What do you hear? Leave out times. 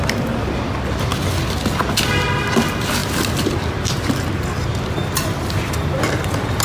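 Live freshwater eels being shaken out of a plastic basket into a glass bowl: a few sharp knocks and wet slaps against the glass.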